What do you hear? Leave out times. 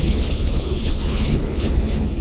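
Moving bus heard from inside: a steady low engine drone and road rumble, with wind buffeting the microphone.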